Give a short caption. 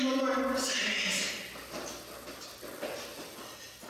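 A woman's voice in three short bursts of speech with pauses between them.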